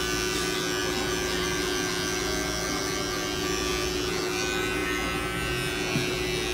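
Small cordless electric pet clipper running with a steady buzzing hum as it trims a long-haired cat's matted fur.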